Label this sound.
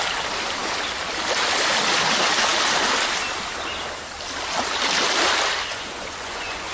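sea waves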